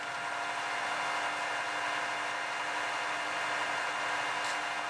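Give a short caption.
Kingston HJ-1700 lathe's spindle and headstock gearing running at 950 RPM with an empty chuck: a steady whine of several tones.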